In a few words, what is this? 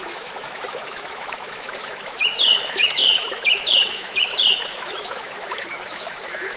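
bird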